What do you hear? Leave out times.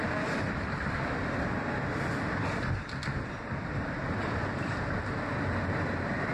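Kawasaki R160B subway car running at speed, heard from inside the car: a steady rush of wheel and rail noise.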